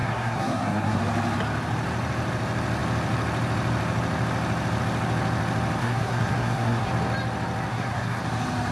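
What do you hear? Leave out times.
Backhoe's diesel engine running steadily.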